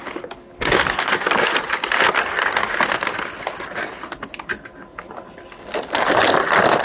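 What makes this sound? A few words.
paper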